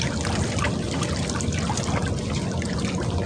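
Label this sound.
water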